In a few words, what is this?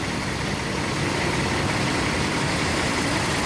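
bus engine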